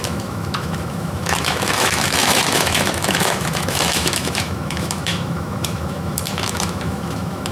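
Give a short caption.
Paper microwave popcorn bag crinkling and rustling in repeated bursts as it is pulled open by hand, with two sharp paper snaps.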